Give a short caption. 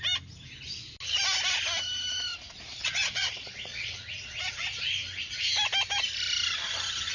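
Alexandrine parakeet chicks calling.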